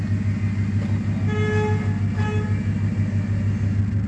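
Car engine idling steadily. A horn toots twice, briefly, near the middle.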